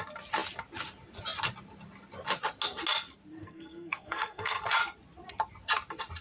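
Loosened small metal screws being picked out of a ceiling fan's motor housing and handled, making a scattered series of light, sharp metallic clicks and clinks.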